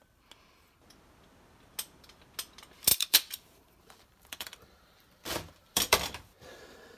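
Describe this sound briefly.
Hand-squeezed plastic tubing cutter with a red handle working on clear vinyl hose.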